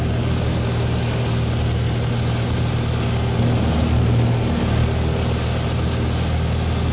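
Cessna 172's piston engine and propeller droning steadily in cruise, heard inside the cabin with airflow noise over the airframe.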